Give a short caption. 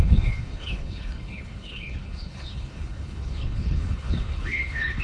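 Small birds chirping and calling, short high notes and quick glides.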